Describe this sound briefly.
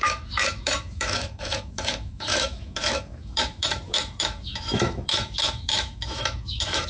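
A steel hand tool clicking and scraping against a metal bench vise.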